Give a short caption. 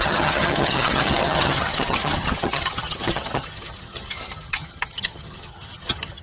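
A car ploughing off the road into dense bushes.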